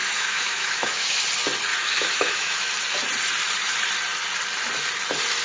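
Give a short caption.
Chicken leg pieces sizzling in a thick masala in a nonstick frying pan while a spatula stirs through them.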